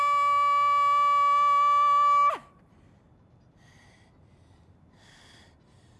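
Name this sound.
singing, applause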